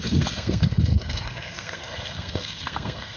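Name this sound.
mud splashing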